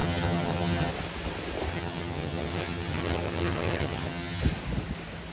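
Wind buffeting the microphone in uneven gusts over the steady rush of ocean surf.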